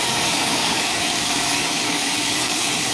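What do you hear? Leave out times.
Vertical band sawmill cutting lengthwise through a large hardwood log: a loud, steady, unbroken sawing noise with the saw's drive running beneath it.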